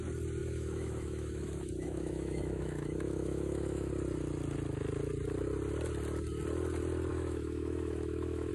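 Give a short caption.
Honda TRX250EX quad's single-cylinder four-stroke engine running under way as it is ridden, its pitch rising and falling with the throttle.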